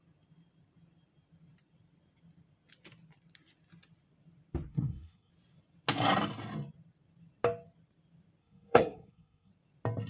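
Kitchenware clinking and clattering, a frying pan being handled on the stove. There are faint clicks at first, then a series of separate knocks and clatters, two of them short ringing knocks, with the loudest clatter about halfway through and another long one near the end.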